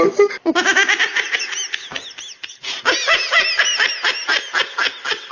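Laughter: rapid, choppy bursts of laughing that run on after a brief voice at the start.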